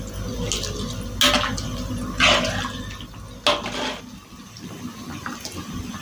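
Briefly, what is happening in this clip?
A ladle stirring a thick coconut-milk green bean curry in a metal wok: liquid sloshing.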